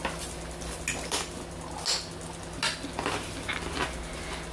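Eating a salad topped with crunchy chow mein noodles close to the microphone: about eight sharp, irregular clicks and crunches from the fork working in the salad and crisp chewing, the loudest about two seconds in.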